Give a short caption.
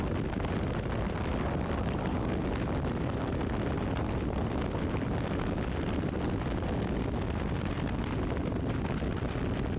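Loud, steady wind buffeting the microphone of a camera mounted on a motorcycle at highway speed, with the bike's running noise underneath.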